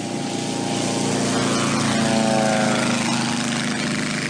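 Light single-engine propeller plane's engine running on its takeoff run, growing louder as it passes close and then fading, its pitch dropping as it goes by.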